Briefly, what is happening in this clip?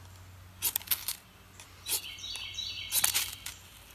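Keychain ferro rod scraped with the spine of a Victorinox Fieldmaster saw blade in short, sharp strokes.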